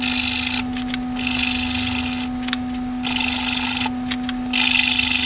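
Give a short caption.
Henri Roché soft pastel stick being scrubbed back and forth on pastel paper to lay down solid swatches of colour.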